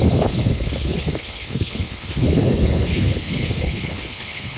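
Burger patties sizzling on the hot grill plate of a Ninja Woodfire electric grill: a steady hiss. Underneath it is irregular low rumbling with a few knocks as hot dogs are laid onto the grate.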